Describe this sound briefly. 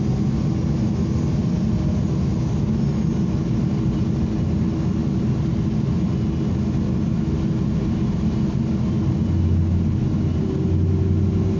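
Steady engine drone and road rumble heard from inside a moving ENC city transit bus.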